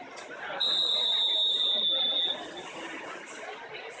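Swim referee's long whistle blast, one steady high tone of under two seconds starting about a second in: the signal for backstroke swimmers to enter the water. Crowd chatter runs underneath.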